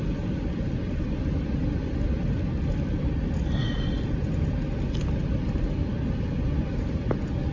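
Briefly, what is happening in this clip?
Steady low rumble of a vehicle driving slowly over a dirt road, heard from inside the cab: engine and tyre noise.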